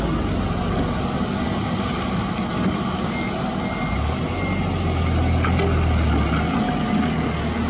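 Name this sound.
dump truck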